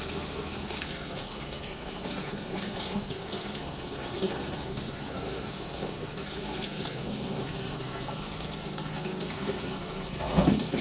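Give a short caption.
Water pouring and splashing as a plastic tub of wash water is tipped out onto a wet floor while vegetables are washed, with a few hollow plastic knocks from the tubs and a plastic bowl.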